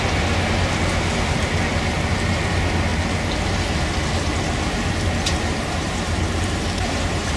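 Steady rushing water noise with a low hum from a river cruise ship under way. A passing electric train's high whine fades out right at the start.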